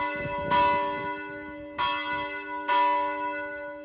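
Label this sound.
church bell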